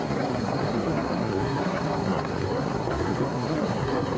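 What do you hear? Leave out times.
Steady wind rush and the drone of a Mini Talon's electric pusher motor and propeller in cruising flight, picked up by the plane's onboard camera microphone, with a thin steady high whine over it.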